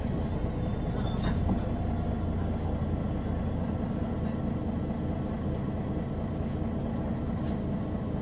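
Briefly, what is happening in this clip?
MAN NG313 articulated city bus, its 310 hp diesel running in a steady drone, with a few clicks and knocks through it.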